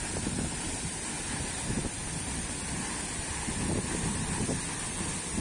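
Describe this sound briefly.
Tall waterfall pouring into a rocky plunge pool: a steady, unbroken rush of falling water.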